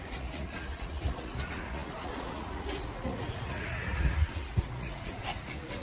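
A flat paintbrush scrubbing and dabbing paint onto a wall in soft, scratchy strokes, over a low background rumble and a few faint clicks.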